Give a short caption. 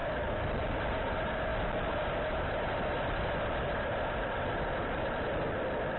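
Steady wind and road rush on a camera carried on a moving bicycle.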